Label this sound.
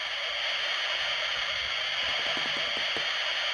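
toy food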